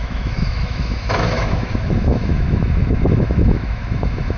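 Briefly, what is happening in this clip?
Caterpillar hydraulic excavators' diesel engines running at an earth-loading site, heard as an uneven low rumble with wind buffeting the microphone.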